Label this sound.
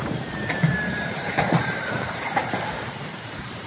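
tram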